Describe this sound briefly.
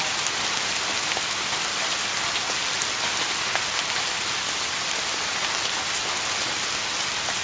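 Steady heavy rain drumming on a tin roof: a dense, even hiss with scattered sharper drop ticks, two of them standing out.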